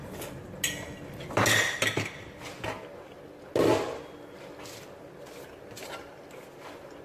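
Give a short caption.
Metal utensils and a pan lid clinking and knocking against a stainless steel pan of pasta, in scattered separate strikes.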